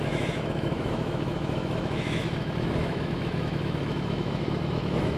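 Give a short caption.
Motorcycle engine running steadily at low speed, with a constant low hum, mixed with road and wind noise on the camera mic.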